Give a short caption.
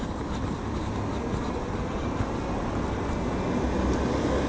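Bicycle riding on city pavement, with a steady rumble of wind on the microphone and tyre noise from the road.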